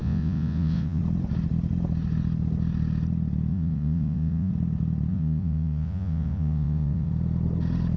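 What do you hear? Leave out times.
Honda CBR1000RR inline-four engine running under way, mostly at a steady note.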